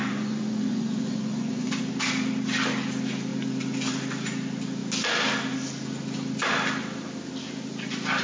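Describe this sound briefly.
Knife cutting fruit on a board.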